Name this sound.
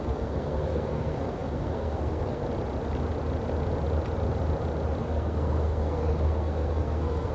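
traffic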